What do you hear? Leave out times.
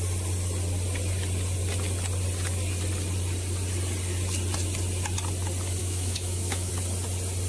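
Rice vermicelli stir-frying in a large wok: a steady sizzle and hiss over a low hum.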